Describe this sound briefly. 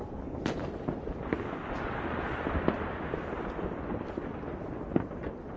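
Fireworks and firecrackers going off all over a city: a constant rumble of many overlapping bangs and pops, with a few sharper bangs standing out.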